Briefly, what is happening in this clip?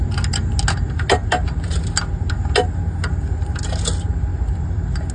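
Hand tools clicking and clinking irregularly on a diesel fuel injector hold-down bolt as a socket extension and torque wrench are fitted and turned, over a steady low hum.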